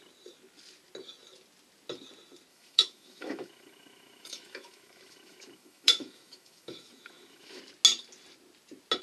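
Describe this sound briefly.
A metal spoon scrapes and clinks against a glass measuring cup while stirring thick, partly melted plastisol.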